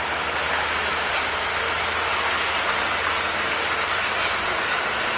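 Heavily loaded dump truck's diesel engine running steadily as it pulls slowly around a hairpin bend, with road noise.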